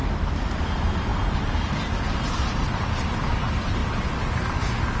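Steady low rumble of city street noise with road traffic.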